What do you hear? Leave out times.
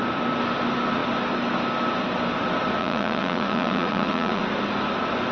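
Steam boiler plant machinery running steadily: a continuous rush with a low hum and a higher whine held at one pitch.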